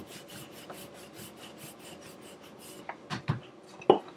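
Wooden rolling pin rolling naan dough on a floured wooden board: quick back-and-forth scraping strokes, about four a second, that stop about three seconds in. A few knocks follow near the end.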